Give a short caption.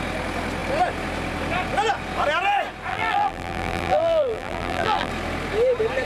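A backhoe loader's engine idling steadily.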